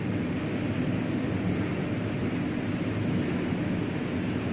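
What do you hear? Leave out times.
Lead rotary furnace plant running with its burner firing: a loud, steady, unchanging machine noise with a low hum.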